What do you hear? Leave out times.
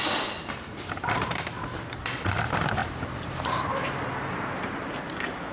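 Irregular metallic clinks and knocks of hand tools against the engine of a VAZ-2110 (Lada 110). A screwdriver is wedged in the flywheel teeth to lock it while the crankshaft pulley bolt is knocked loose with a drift.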